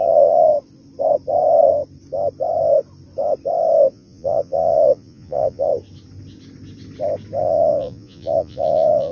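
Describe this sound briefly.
Spotted dove cooing.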